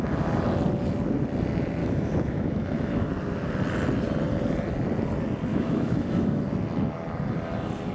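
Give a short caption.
Paramotor's small propeller engine running hard through takeoff and climb, a steady buzzing drone whose pitch wavers up and down.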